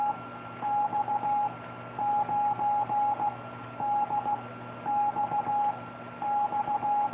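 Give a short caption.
Morse code: a single tone keyed in short and long beeps, dots and dashes, over light radio hiss and a faint steady higher tone.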